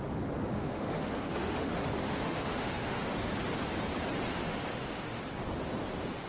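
Sea surf breaking and washing over rocks, a rush of noise that swells about a second in and slowly ebbs away.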